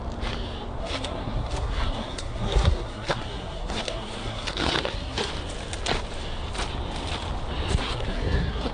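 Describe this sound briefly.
Footsteps crunching and rustling through dry fallen leaves and brush, a dense run of crackles and snaps, with a steady low rumble on the handheld microphone.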